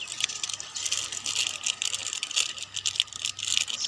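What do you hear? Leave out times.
A small wrapped packet being picked open by hand: irregular crinkling and crackling of the wrapping, many small rustles close together.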